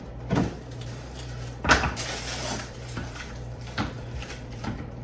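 Light knocks and handling noises as a gift item is picked up and tried on, the sharpest knock about two seconds in, over a steady low hum.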